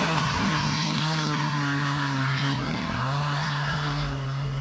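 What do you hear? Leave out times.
Jeep engine revving hard under load as it claws up a loose sand hill, wheels spinning.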